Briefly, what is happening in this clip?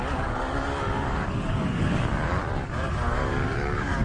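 2015 KTM 125 SX single-cylinder two-stroke engine revving hard, its pitch climbing and dropping again and again as the rider works the throttle and shifts gears, over heavy wind rumble on the microphone.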